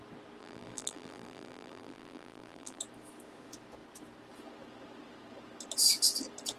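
Computer keyboard and mouse clicks, a few isolated clicks and then a quick cluster of keystrokes about five and a half seconds in, as a title is typed into a price search. A low steady tone starts right at the end.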